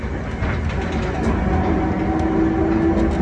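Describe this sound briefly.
Hankai Tramway's 1928 Kawasaki-built wooden tram running on its rails, heard from the driver's cab: a low rumble with scattered wheel clicks over rail joints.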